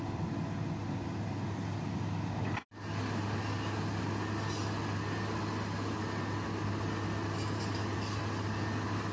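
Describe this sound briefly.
Komatsu PC200-8 hydraulic excavator's diesel engine running steadily under hydraulic load as the boom, arm and bucket work and the upper structure swings, with a few metallic clanks.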